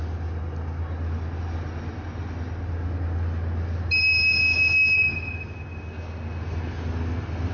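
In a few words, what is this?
diesel locomotive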